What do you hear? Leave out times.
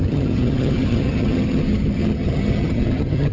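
Motorcycle engine heard from an onboard camera while riding, its pitch rising and falling with the throttle through the bends, over a steady rush of wind and road noise.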